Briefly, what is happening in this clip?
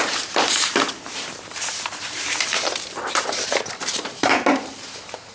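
Sheets of paper and photographs being handled and leafed through on a tabletop: continual rustling and crinkling in irregular bursts, with a few brief lulls.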